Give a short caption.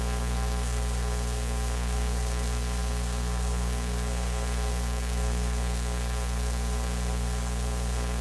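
Steady electrical mains hum with an even hiss over it, and nothing else.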